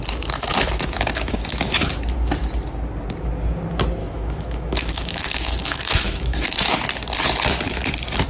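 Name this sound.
card pack wrapper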